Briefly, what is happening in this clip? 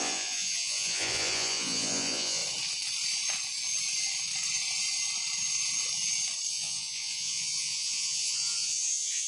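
Automatic TIG welding arc hissing steadily as the machine-driven torch lays a bead along a steel plate.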